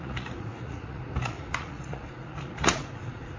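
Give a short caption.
Frozen ginger-garlic paste cubes handled in a plastic zip-lock bag: irregular sharp clicks of the cubes knocking together and against the plastic, with light crinkling of the bag.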